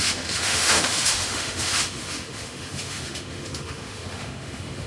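Lift car in motion: a low steady hum, with a few faint clicks and knocks in the first two seconds.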